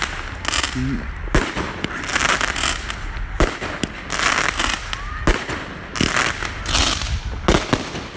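A 200-gram consumer fireworks cake firing a string of shots, a sharp report every second or two followed by crackling breaks. It is loud for its size, almost like a salute, and sounds like a 350 to 400 gram cake.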